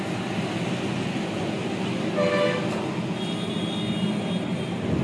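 Steady road traffic noise, with a short horn toot about two and a half seconds in and a higher, longer tone around four seconds in.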